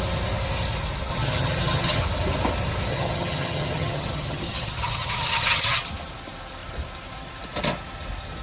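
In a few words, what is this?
heavy machinery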